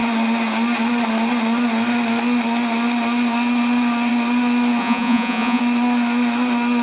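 Philips Walita countertop blender running at a steady speed, liquidising papaya, oats and chia seeds in water; the motor hum holds one pitch throughout, then winds down as it is switched off at the very end.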